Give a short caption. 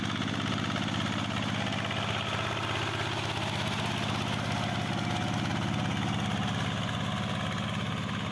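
Single-cylinder diesel engine of a Quick G1000 two-wheel hand tractor running steadily under load as its cage wheels work a flooded paddy.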